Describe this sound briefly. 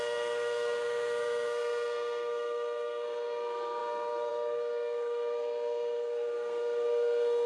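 ACA Hurricane 130 MKII rotating siren sounding its steady alert tone.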